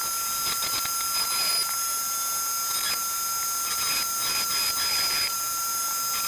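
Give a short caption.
Rotary engraving tool running steadily with a high whine while its tiny burr cuts into a brass end cap in short, slow passes, each contact adding a scratchy grinding that comes and goes.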